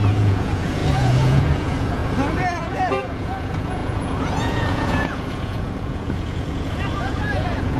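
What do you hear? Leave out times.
People's voices calling out over a steady background rumble.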